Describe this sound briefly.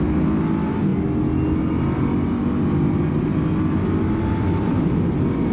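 Bugatti Chiron Sport's quad-turbo W16 engine heard from inside the cabin at speed.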